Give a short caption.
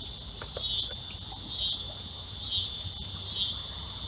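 Steady, high-pitched chorus of insects chirring.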